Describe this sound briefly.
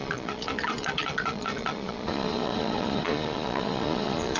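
Camp dishes and utensils clinking.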